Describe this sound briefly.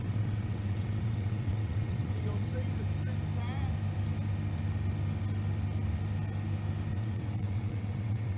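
Nova 2 hot-water pressure washer's electric motor and plunger pump running steadily with a loud, even hum.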